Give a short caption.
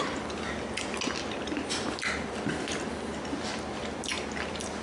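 Close-up mouth sounds of a person eating braised pig feet by hand: chewing, biting and sucking, with irregular wet smacks and clicks.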